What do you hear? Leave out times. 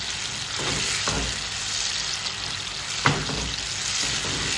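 Diced mushroom sauce simmering with a steady hiss in a non-stick wok.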